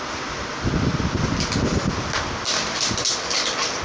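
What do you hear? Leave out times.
Clear plastic blister packaging crackling and clicking as it is handled and pried open.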